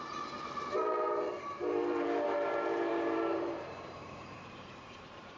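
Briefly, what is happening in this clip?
CSX freight locomotive's air horn sounding for the grade crossing.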